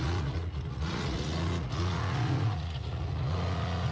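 Freestyle mud truck's engine revving, its pitch climbing and dropping several times.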